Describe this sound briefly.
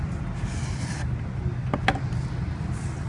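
Cardboard phone box being handled on a counter.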